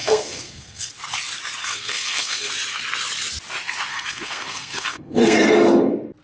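Aluminium foil being crumpled and squeezed into a ball by hand, a dense crinkling and crackling. Near the end a louder noise lasting about a second.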